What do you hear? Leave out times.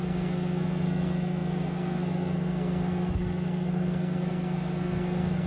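Fuel tanker truck running with a steady, unchanging drone while it refuels an aircraft.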